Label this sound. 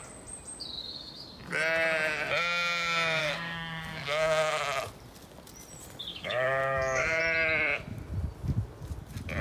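sheep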